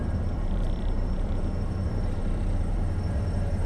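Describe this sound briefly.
A ship's engine running steadily underway: a constant, loud, low drone.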